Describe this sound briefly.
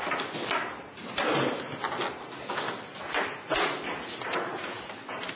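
Chess pieces being set down on a board, irregular sharp knocks, several close together, over a low room murmur.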